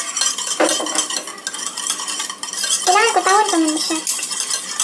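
A utensil stirring the leche flan mixture of eggs, milk and sugar in a bowl, with repeated light clinks against its sides.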